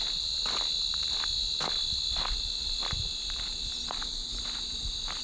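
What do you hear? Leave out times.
A steady, high-pitched chorus of insects.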